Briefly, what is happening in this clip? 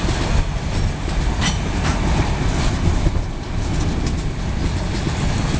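Freight train passing close by behind a CRRC CDD6A1 diesel-electric locomotive.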